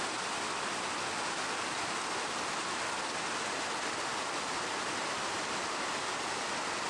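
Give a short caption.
Waterfalls cascading down a steep rock face: a steady, even rush of falling water.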